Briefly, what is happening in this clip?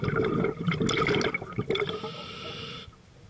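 Scuba regulator breathing underwater.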